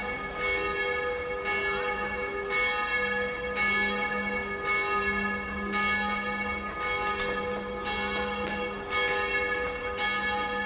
Aarau, Kirchplatz, Preperation for Party, Schweiz - Kirchplatz Festvorbereitung
Kirchplatz, the day before the Maienmzug in Aarau. Different bells, quite long, preperations, laughter.
Aarau, Switzerland, 30 June 2016